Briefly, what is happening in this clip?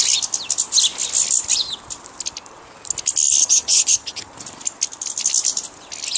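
Small songbirds twittering: faint high chirps.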